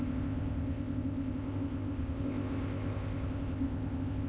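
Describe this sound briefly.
Diesel engine of a New Holland wheel loader running steadily as the loader drives back and forth packing a silage pile.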